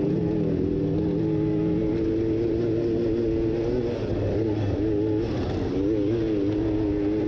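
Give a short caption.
Motorcycle engine under way, its pitch climbing and dropping several times as it accelerates and eases off.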